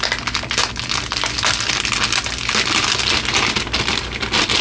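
Small clear plastic bag crinkling and rustling in the hands as it is opened and a metal wire key puller is pulled out, in irregular light crackles.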